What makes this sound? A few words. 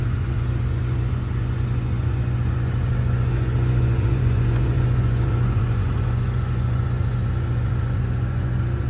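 motorcycle engine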